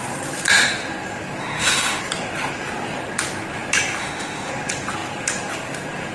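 Biting into a crisp, crunchy green fruit close to the microphone: one loud crunch about half a second in, then a series of smaller crunches as it is chewed.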